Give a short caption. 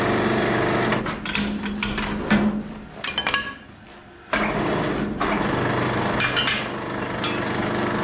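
Drive motor and gearing of a homemade three-roll bending-rolling machine running in three separate runs as it twists a steel flat bar.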